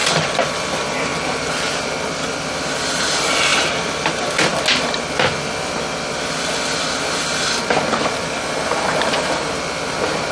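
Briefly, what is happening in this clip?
Sewer inspection camera being pulled back out of the line, its push cable feeding back onto the reel: a steady mechanical running noise with a few sharp knocks.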